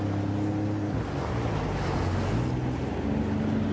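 Jet ski engine running under way, its steady drone dropping in pitch about a second in and climbing back near the end, over the rush of water.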